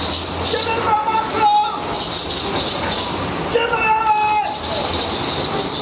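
A high voice holding long notes that bend slightly, heard twice about three seconds apart, over steady street noise with a low traffic rumble.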